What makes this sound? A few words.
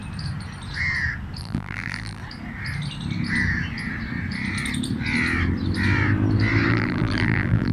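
crow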